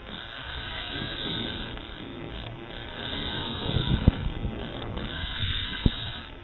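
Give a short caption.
Wind buffeting a small camera's microphone: a steady low rumble.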